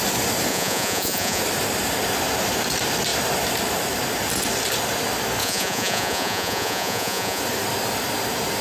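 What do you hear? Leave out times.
Bosch bagless canister vacuum cleaner running steadily while its bare suction tube picks Lego bricks off a laminate floor.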